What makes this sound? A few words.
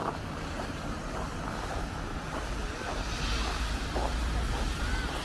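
wind noise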